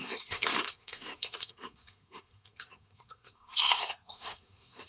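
Crunchy savory snack puffs being chewed up close, a run of irregular crackling crunches, with the plastic snack bag crinkling; the loudest crackle comes about four seconds in.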